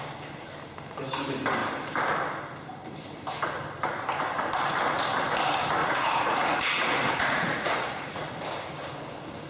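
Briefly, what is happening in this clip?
Table tennis balls clicking off rackets and table tops, in irregular runs of sharp strokes and bounces, with voices talking in the background.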